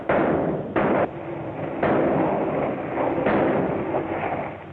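A gunfight on an early sound-film track: about four gunshots roughly a second apart, each a sudden report with a long echoing tail, the last one weaker.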